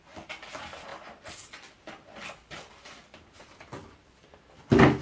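Cardboard mailer box and packaging rustling and scraping as it is opened and emptied, with a short loud thump about four and a half seconds in.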